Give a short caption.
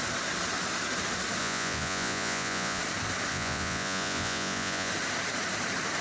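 Steady hiss of background noise, with a few faint low knocks scattered through it.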